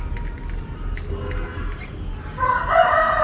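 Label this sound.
rooster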